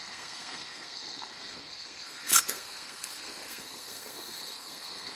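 Steady outdoor hiss with one sharp stone-on-stone clack about halfway through, and a couple of faint knocks just after: hot stones being set over a leaf-wrapped chicken in a cooking pit.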